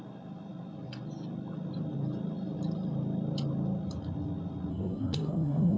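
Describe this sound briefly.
A low engine hum that grows steadily louder, like a motor vehicle approaching. A few light sharp clicks come from fingers picking food out of a plastic container.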